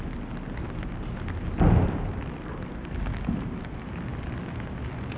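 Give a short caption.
Rainy city street ambience: a steady hiss with a low hum underneath.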